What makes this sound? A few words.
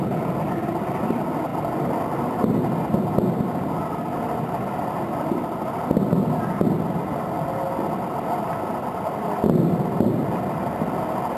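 fireworks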